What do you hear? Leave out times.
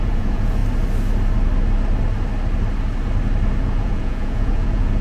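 Steady car-interior noise: the engine running with air blowing from the dashboard vents.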